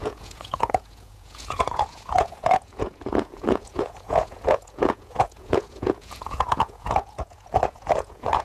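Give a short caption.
Close-up chewing of a mouthful of dark slate chocolate bar: steady runs of crunchy, wet chews with brief pauses.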